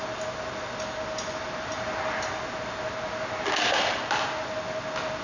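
A few sharp metal clinks and knocks about four seconds in, as a T-handle wrench is taken off a screw in a steel stud hole plug and handled, over a steady high-pitched hum.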